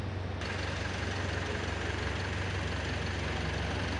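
Tata 3.3-litre diesel engine idling steadily, a low even rumble.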